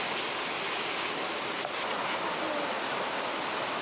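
Steady rush of water from a small waterfall, with one short sharp click a little under two seconds in.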